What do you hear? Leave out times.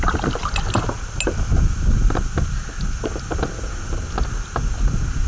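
Steady low wind rumble on the microphone.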